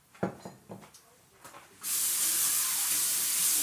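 A few light knocks, then about halfway through a kitchen tap is turned on and water runs steadily with a strong hiss.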